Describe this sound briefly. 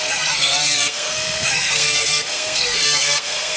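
Angle grinder with a thin cutting disc cutting into sheet steel.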